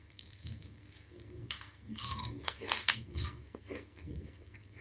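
Crisp batter on a deep-fried Mars bar crackling and crunching in a string of short, faint crackles as it is pulled apart by hand.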